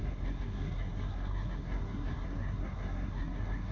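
1962 Eureka hearse's Cadillac V8 idling steadily, with a fast, even ticking over the low rumble.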